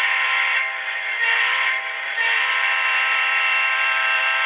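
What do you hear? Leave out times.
A diesel locomotive horn sample played by the ESU LokSound sound decoder in an HO scale Kato C44-9W model, through its small on-board speaker. The horn is a chord of several steady notes, thin and without bass, sounded as several blasts run together with a long final one.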